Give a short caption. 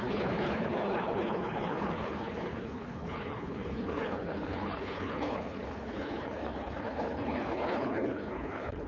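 Jet aircraft flying past.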